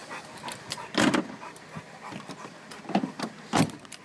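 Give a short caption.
Scattered clicks, taps and knocks from hands handling a VW Golf's tailgate and boot trim.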